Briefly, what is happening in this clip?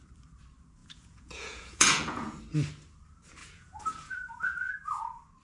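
A man whistling a slow, wandering tune.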